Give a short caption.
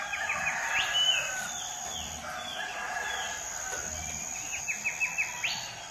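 Roosters crowing again and again over chirping and trilling songbirds, with a steady high insect buzz behind them.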